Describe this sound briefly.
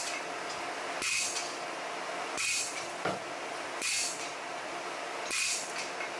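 Loaded Olympic barbell being deadlifted for repetitions.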